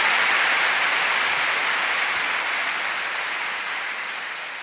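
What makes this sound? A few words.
rushing noise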